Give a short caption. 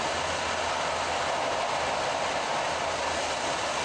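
Steady hiss of hot air blowing from the nozzle of a BAKU 858A hot air rework station, heating a surface-mount resistor on a circuit board to melt its solder and lift it off.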